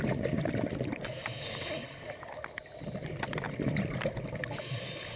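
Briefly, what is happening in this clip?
Scuba regulator breathing heard underwater.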